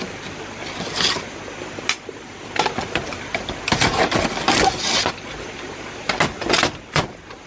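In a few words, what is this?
tool strikes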